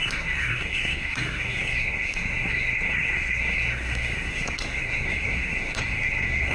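Small birds chirping in short, repeated calls over a steady high-pitched hum, with a sharp click every second or so.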